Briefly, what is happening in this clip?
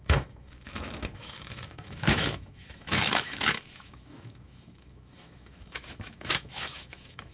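Rummaging and handling noises.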